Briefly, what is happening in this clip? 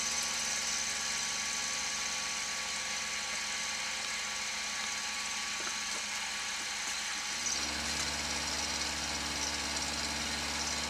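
Milling machine running.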